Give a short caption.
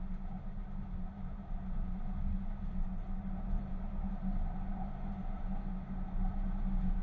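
Tyne & Wear Metro train running along the line, heard from the driver's cab: a steady hum with a low rumble of the wheels on the rails.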